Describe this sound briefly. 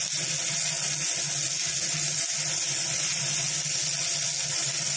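Indian mackerel frying in oil in a tawa pan: a steady, dense sizzle.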